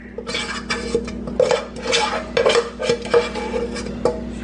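A spoon scraping and knocking around the inside of a saucepan, scooping out marinara sauce: a run of short scrapes, about two a second.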